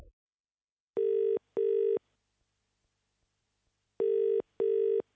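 British telephone ringing tone heard down the line: two double rings, about three seconds apart, before the call is answered.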